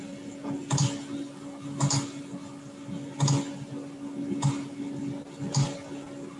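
Computer mouse clicking five times, at uneven intervals of about a second, faint over a low steady hum.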